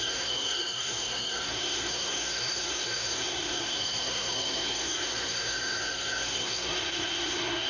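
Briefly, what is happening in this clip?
Table saw ripping a long board with a 24-tooth rip blade: a steady running sound with a constant whine.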